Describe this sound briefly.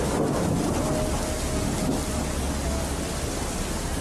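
Steady rain with rolling thunder.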